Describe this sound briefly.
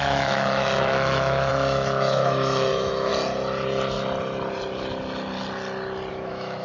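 Valach 420 engine and propeller of a 4.5 m Yak 54 model aerobatic plane running at power on a low pass.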